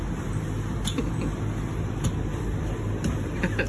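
A dive boat's engine running with a steady low drone, with a few light clicks and knocks on deck.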